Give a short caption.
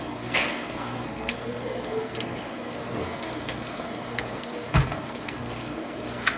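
Eggs frying in oil in an aluminium pot on a gas stove, a steady sizzle, with a few sharp knocks.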